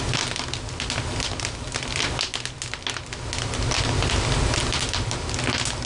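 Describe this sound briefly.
Wood fire burning in a fireplace: split logs crackling and popping.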